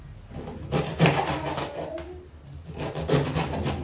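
A kitchen knife chopping onion on a plastic cutting board: a few short runs of quick tapping strokes, the onion being diced very finely.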